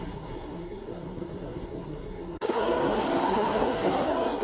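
New York City subway train rumbling along the track as it comes into a station. A little over halfway the sound drops out for an instant and comes back louder, and near the end a steady chime note sounds, the first tone of the two-note door-closing chime.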